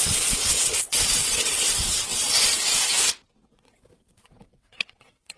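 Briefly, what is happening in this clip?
Hand work on a car's front brake and suspension: a quick run of about a dozen sharp metal clicks.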